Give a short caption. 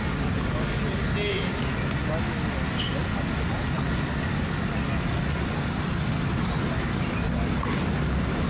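Steady background rumble of traffic with indistinct distant voices, broken by a few isolated sharp knocks, typical of a tennis ball being struck or bounced on court.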